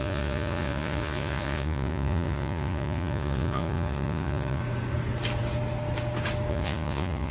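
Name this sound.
frying oil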